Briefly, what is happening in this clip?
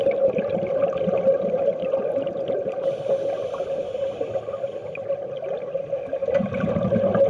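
Underwater sound around scuba divers: a steady hum.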